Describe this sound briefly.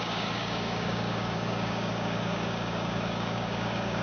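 Diesel engine of a Kaeser M100 portable air compressor running steadily just after starting.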